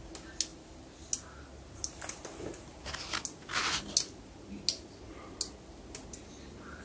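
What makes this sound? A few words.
clicks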